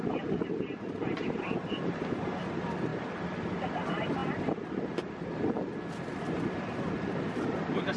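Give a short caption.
Busy city street noise.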